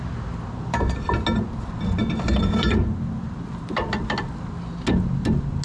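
New brake rotor being handled and slid onto the wheel hub over the studs: metal clinks and scrapes in short clusters, then three sharp metallic knocks near the end, about half a second apart.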